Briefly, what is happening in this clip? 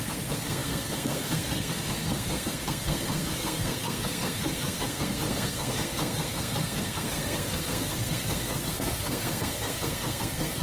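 Steam trains running side by side, one of them the 1863 Furness Railway No. 20: a steady hiss of steam over the rapid clatter of wheels on the rails, heard from aboard one of the trains.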